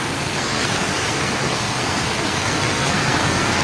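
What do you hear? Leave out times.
Heavy typhoon rain falling steadily, a constant even rush that does not let up.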